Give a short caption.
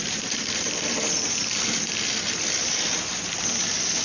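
Horizontal flow-wrap packaging machine running at a steady speed, giving an even, continuous mechanical noise.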